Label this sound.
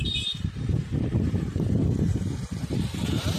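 vehicle horn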